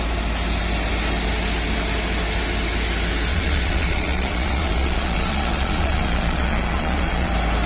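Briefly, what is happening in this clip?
Heavy diesel engine noise from forward-moving aggregate spreaders (chip-seal gravel spreaders), running steadily with a strong low hum.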